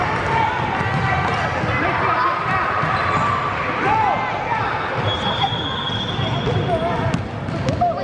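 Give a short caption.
Basketball dribbling and bouncing on a hardwood gym floor under a continuous hubbub of players' and spectators' voices echoing in a large gym. Several short, high-pitched squeaks cut through the noise.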